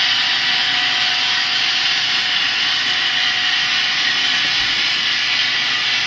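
Model freight train running past: a steady hiss of the wagons rolling along the track, with a few brief clicks near the end.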